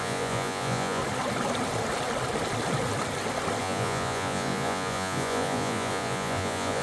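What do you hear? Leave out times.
A river running over rocks as a steady rushing.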